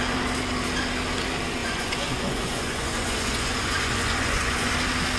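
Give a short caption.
An engine running steadily at idle, a constant hum under outdoor background noise.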